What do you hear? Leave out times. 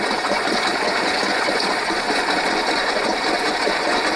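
Honda 8 hp four-stroke outboard, cowling off, idling steadily without choke: it now holds a smooth idle after its carburettor's clogged idle (pilot) jet was cleaned out.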